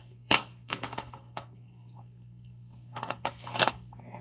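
Irregular sharp clicks and knocks as a rabbit feeds at a plastic puzzle treat tray, nosing its plastic cups and eating pellets. The loudest knock comes about half a second in, with more clusters around one second and again after three seconds.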